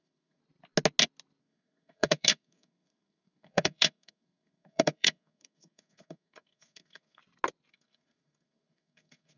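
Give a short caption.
Mallet striking a hand punch through leather on a poly cutting board, punching holes.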